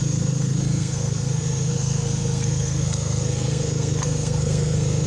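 Steady outdoor ambience: a low engine-like hum with a constant high-pitched insect drone over it, and a few faint clicks in the second half.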